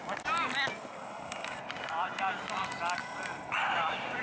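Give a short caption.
Referee's whistle.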